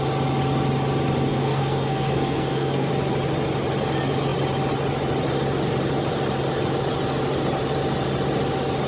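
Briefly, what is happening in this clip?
Steady cabin drone of a Robinson R44 Raven II helicopter in cruise, heard from inside the cockpit: engine and rotor noise with a constant low hum and a fainter steady higher whine.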